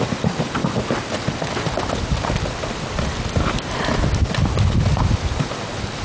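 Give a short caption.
Hoofbeats of two horses trotting and cantering loose on soft dirt arena footing, a quick, uneven patter of knocks.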